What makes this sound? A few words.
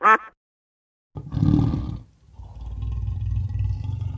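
duck, leopard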